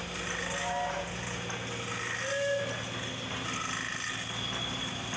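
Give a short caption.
Pratt and Whitney duplicating lathe running and cutting a wooden hatchet handle: a steady machine hum with a high whine and scattered chatter from the cutter on the wood. Faint voices come and go in the background.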